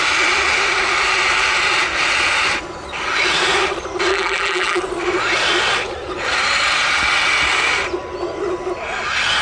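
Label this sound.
RC car motor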